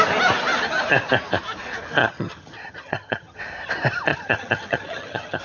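A man laughing in a run of short chuckles, several a second.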